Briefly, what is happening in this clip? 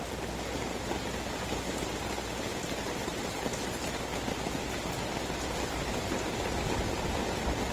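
Steady typhoon rain falling on a concrete path, wet leaves and garden plants: a continuous, even hiss of rain.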